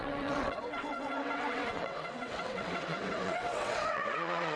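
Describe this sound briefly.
Rally car engines at high revs passing on a gravel stage, the engine note climbing and dropping with throttle and gear changes, in several separate passes with abrupt changes between them.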